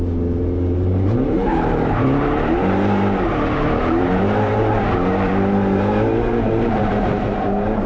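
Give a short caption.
Drift car's engine revving up and down over and over with tyre noise while drifting.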